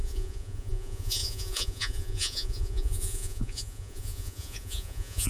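Small metal relics handled with gloved hands and set down on a desk mat: a few faint scattered clicks and taps over a low steady hum.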